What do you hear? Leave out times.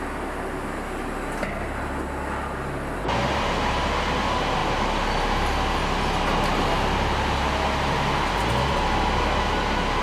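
Truck assembly plant machinery: a steady mechanical din.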